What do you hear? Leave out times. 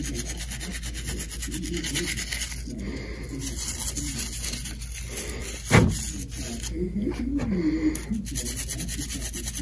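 Brush scrubbing a soapy Tyco Power Torque motor block: a faint, steady scratchy rubbing.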